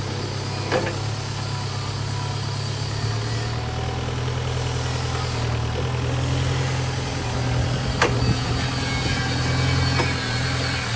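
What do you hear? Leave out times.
Linde H25 diesel forklift's engine running as the truck drives and manoeuvres, its note rising and falling with the throttle. A few sharp clicks sound along the way.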